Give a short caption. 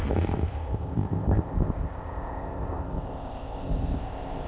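Steady low vehicle rumble while rolling slowly through snow past idling semi-trucks.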